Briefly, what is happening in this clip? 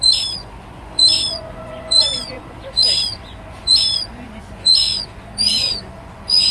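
Immature mew gull (common gull) calling repeatedly.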